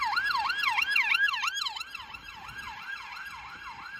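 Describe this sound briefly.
UK police vehicle sirens.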